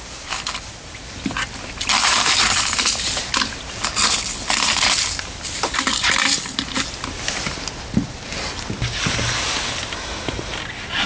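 Bursts of crinkling and rustling with small clicks and splashes as rubber-gloved hands drop charcoal and dried red chilies into brine in an earthenware jar. A sharper click comes near the end as a glass lid is set on the jar.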